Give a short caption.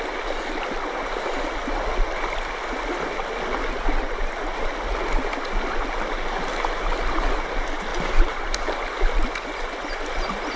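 Steady rushing of water over a shallow stream riffle.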